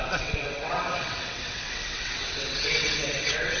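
Indistinct talk from people in the background, with a light high hiss throughout; a man starts to speak right at the end.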